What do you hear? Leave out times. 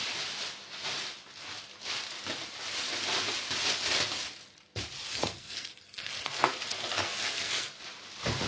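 Thin plastic shopping bag rustling and crinkling as it is handled, in irregular bursts.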